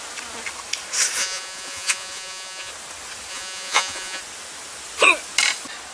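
Close-miked eating sounds: a man chewing, with scattered sharp mouth clicks and smacks, about five in all, the loudest two close together near the end.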